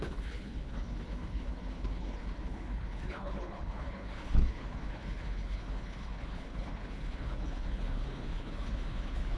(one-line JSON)
{"title": "濱海公路19號, Xiangshan Dist., Hsinchu City - Late at the convenience store square", "date": "2017-09-21 02:48:00", "description": "Late at the convenience store square, traffic sound, Binaural recordings, Sony PCM D100+ Soundman OKM II", "latitude": "24.82", "longitude": "120.92", "altitude": "4", "timezone": "Asia/Taipei"}